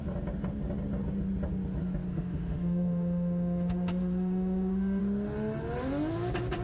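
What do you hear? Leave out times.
Drift car's turbocharged 1JZ-GTE straight-six revving hard in the wet, heard from inside the cabin.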